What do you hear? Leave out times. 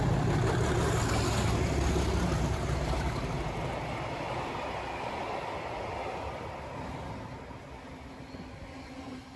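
Two Class 37 diesel locomotives, each with an English Electric V12 engine, approaching and passing hauling a train of flat wagons.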